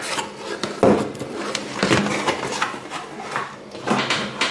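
Foil-wrapped Kinder Surprise chocolate eggs being taken out of a cardboard box and set down on a table: light knocks and rustling of foil and cardboard, with one sharper knock about a second in.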